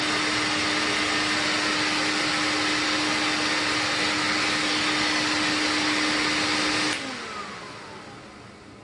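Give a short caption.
TriStar canister vacuum cleaner running steadily, a rush of air with a steady hum, its exhaust blowing into a Kirby cloth filter bag taped over the exhaust port.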